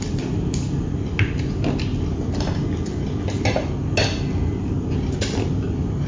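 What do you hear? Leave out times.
Irregular clicks and cracks of steamed mud crab shell being broken and picked apart by hand, with light clinks on plates, over a steady low hum.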